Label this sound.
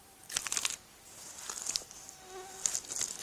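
boots in mud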